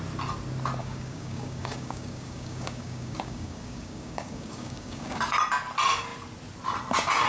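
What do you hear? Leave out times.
Kitchen utensils knocking and scraping against a stainless steel bowl and a plastic container as a crumbly filling is scraped out with a silicone spatula and stirred into macaroni with a wooden spoon: scattered sharp clicks and clatters, with louder bursts of clatter a few times.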